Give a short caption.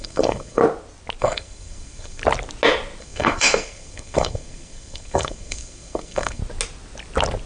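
Close-miked gulping and swallowing of water from a plastic bottle: a string of irregular wet gulps and mouth clicks.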